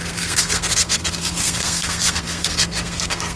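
Paper rustling with many short crisp clicks and scrapes as hands handle paper tags and a file-folder insert in a junk journal. A faint steady hum runs underneath.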